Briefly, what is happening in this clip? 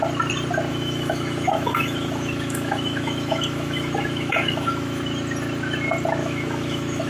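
Water dripping and splashing in small irregular drops as a wet fishing handline is hauled in hand over hand over the side of a wooden boat, over a steady low hum.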